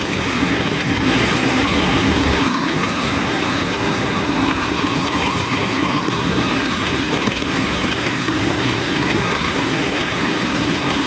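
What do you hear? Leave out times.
Electric mixer running steadily, its beaters whisking batter in a stainless steel bowl: a constant motor hum over a whirring rush.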